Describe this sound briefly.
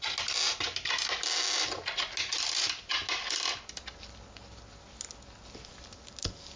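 Old metal coins being set down one after another, clicking and clinking against each other and a hard surface.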